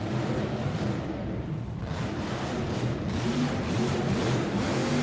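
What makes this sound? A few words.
monster truck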